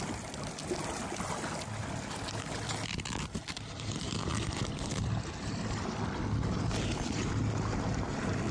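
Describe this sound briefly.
Wind and water noise around a small aluminium jon boat, with a steady low hum throughout.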